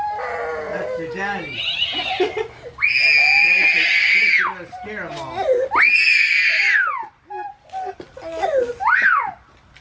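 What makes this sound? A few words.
scream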